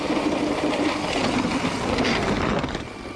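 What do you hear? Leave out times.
LEGO train running along plastic track, a rattling, whirring run of motor and wheel noise picked up by an onboard camera.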